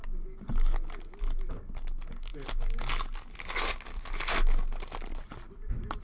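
Foil trading-card pack wrappers being torn open and crinkled by hand, in short irregular rustling bursts.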